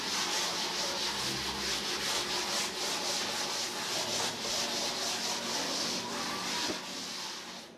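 Blackboard duster rubbing chalk off a blackboard in rapid back-and-forth strokes, a steady scratchy scrubbing that dies away about a second before the end.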